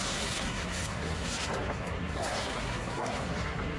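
Paper sliding and rustling on a tabletop as a printed sheet is laid over watercolor paper, in a few soft rustles.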